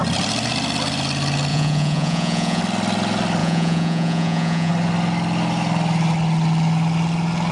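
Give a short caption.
Wheel loader's swapped-in Chevrolet 305 V8 petrol engine running as the loader drives off.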